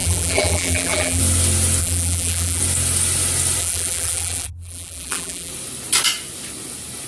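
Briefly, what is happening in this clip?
Diced onion and crushed garlic sizzling in hot oil in a stainless steel pot while a spoon stirs and scrapes it in quick repeated strokes.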